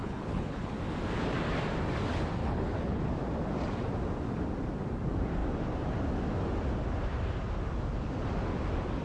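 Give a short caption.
Pacific surf washing and breaking around the wader, under steady wind buffeting on the microphone.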